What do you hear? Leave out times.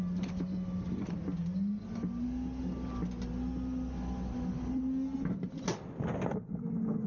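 Garbage truck's diesel engine running.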